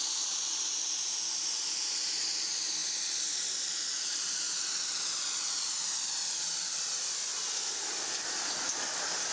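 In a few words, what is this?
steam locomotive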